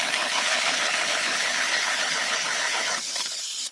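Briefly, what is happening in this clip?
Cordless drill driving a hand ice auger through lake ice: a steady motor whir with the grinding of the blades cutting ice.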